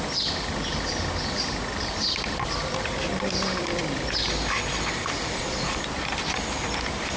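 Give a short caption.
Small birds chirping in short high notes.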